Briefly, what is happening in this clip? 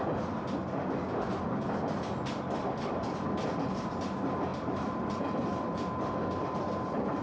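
A KiHa 100 diesel railcar running along the line, heard from inside the passenger cabin: a steady rumble of engine and wheels with frequent clicks over the rail joints.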